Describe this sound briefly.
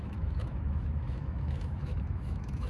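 Stray cats crunching dry food, heard as scattered faint clicks over a steady low rumble.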